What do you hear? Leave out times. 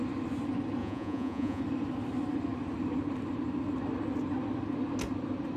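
TU-7A narrow-gauge diesel locomotive's engine idling steadily with a low, even hum.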